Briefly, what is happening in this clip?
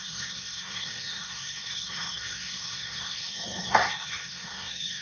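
Steady high-pitched hiss of outdoor ambience.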